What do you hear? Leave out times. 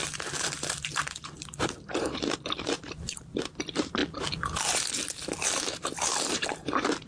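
Close-miked ASMR eating of crispy fried rolls: loud crackling crunches of the crisp skin and chewing.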